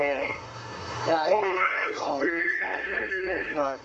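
Leadsmen singing out depth soundings in a drawn-out chant: a man's voice holding long notes, with a gliding call in the middle and a long held note near the end.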